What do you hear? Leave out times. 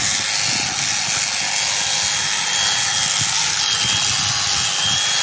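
Honda HHH 36 AXB 36-volt cordless hedge trimmer running steadily, its reciprocating blades cutting into the hedge: an even hiss with a thin, steady high whine.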